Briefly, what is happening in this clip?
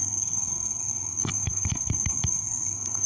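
Crickets trilling as one steady high-pitched note over a faint hiss.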